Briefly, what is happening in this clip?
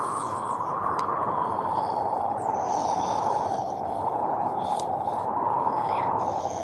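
Storm wind blowing steadily, with a slowly rising and falling whistle-like pitch.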